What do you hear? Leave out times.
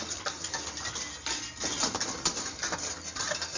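Foley performance of metal being worked.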